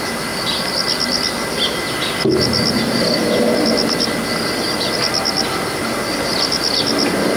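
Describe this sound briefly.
Outdoor ambience.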